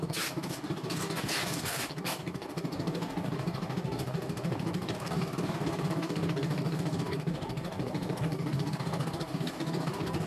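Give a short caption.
CNY E900 computerized embroidery machine stitching, its needle working in a steady rapid rhythm as the hoop carriage moves the fabric on a test stitch-out.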